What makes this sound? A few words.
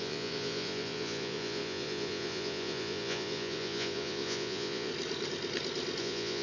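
aircraft engine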